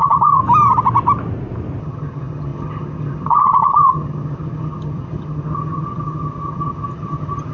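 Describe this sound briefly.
Zebra dove (perkutut) cooing.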